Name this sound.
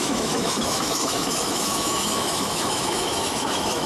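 steam train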